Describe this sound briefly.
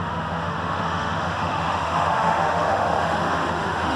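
Pickup truck engine idling, a steady low rumble that holds evenly throughout.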